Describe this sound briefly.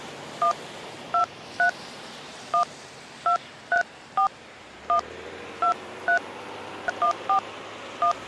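Keypad mobile phone's key tones as a text message is typed.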